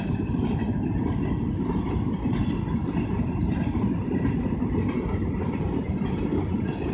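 Freight train of open-top coal hopper cars rolling past at close range. Steel wheels on the rails make a steady low rumble with faint clicks.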